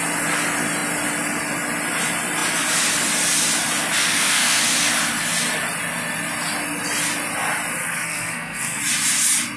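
Grinder coolant and chiller unit running: a steady motor hum under a loud hiss that swells about two and a half seconds in and again near the end.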